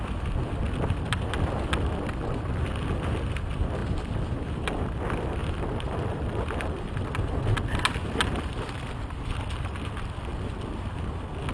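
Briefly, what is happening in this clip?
Mountain bike ridden fast down a dirt trail, heard from a helmet camera: steady rushing tyre and wind noise with frequent clicks and rattles from the bike over bumps.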